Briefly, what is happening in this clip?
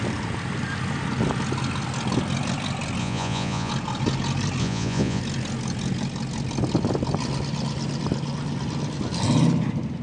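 Vintage Ford Model A coupe's four-cylinder engine running steadily as the car drives past, a low, even engine note over a constant rushing background.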